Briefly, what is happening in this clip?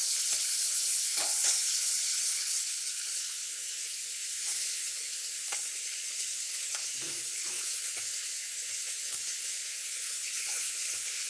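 Mustard oil sizzling in a pressure cooker as a masala with chopped tomatoes fries.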